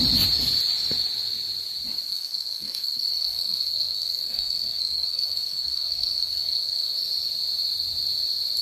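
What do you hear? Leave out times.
Crickets trilling in a steady, high, unbroken chorus.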